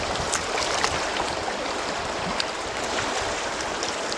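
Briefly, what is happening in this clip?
River water rushing in a shallow riffle, slowly easing as the current calms.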